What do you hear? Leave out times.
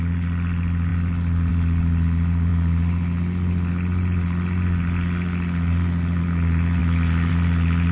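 Engine of an Sd.Kfz. 135 Marder I self-propelled gun, the Delahaye petrol engine of its Lorraine 37L tracked chassis, running steadily as the vehicle drives closer.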